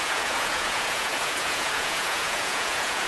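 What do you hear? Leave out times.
Steady rain falling as an even hiss.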